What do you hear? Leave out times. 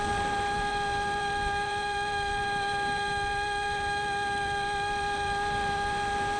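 Electric motor and propeller of a Flying Wings Slipstream RC flying wing in flight, heard from the onboard camera. It gives a steady, high-pitched whine at constant throttle, with a rough rush of air against the microphone underneath.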